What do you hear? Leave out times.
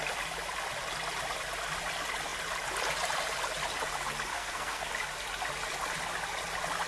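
Shallow rocky creek running over stones, a steady rush and trickle of water.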